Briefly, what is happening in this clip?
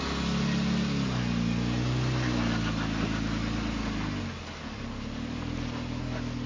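Off-road vehicle engine running at low revs, its pitch rising and falling again and again as the throttle is worked on a rock trail.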